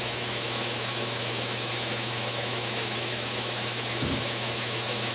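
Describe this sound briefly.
Univerco jet vegetable washer running: a steady hiss of pressurised water spraying from its jets, over a steady low machine hum.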